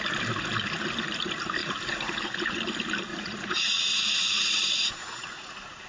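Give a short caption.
Scuba diver breathing through a regulator underwater.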